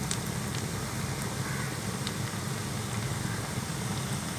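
Batter-coated cauliflower frying in hot coconut oil in a pan: a steady sizzle with a few sharp pops now and then.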